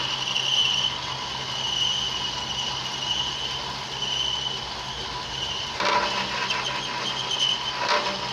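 Traub A32 cam-type automatic lathe running, its form tool cutting into the turning bar stock under a flood of coolant: a steady machine hum with a wavering high whine and the hiss and splash of coolant. Two sharp clicks come about five and a half and eight seconds in.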